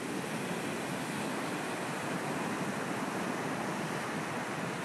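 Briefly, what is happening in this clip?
Ocean surf breaking and washing up a sandy beach: a continuous rush that swells and eases slightly as successive waves come in.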